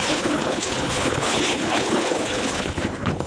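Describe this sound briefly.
Steady rushing, scraping noise of a snowboard riding over snow and sliding along a box feature, with wind buffeting the microphone.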